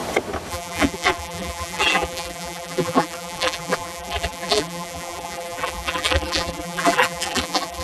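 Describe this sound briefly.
Irregular light clicks and taps of a 3D-printed plastic print-head carriage and its linear bearings being handled and fitted onto steel guide rods.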